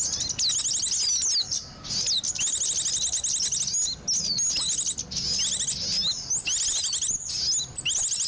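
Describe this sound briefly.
Bird-lure recording of small songbirds calling: dense, rapid, high-pitched chirps and trills, several birds overlapping, thinning out briefly a few times.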